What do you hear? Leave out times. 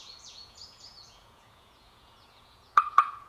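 Wild turkey cutting and yelping: a few sharp single cuts.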